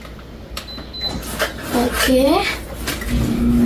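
Soft household knocks and rustles, then a short wordless vocal sound that slides up and down in pitch about halfway through. A steady low hum starts near the end.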